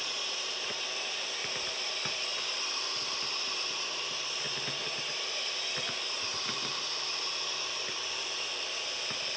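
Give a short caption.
Electric hand mixer running steadily, its beaters whipping cream in a steel bowl, a constant motor whine and hiss.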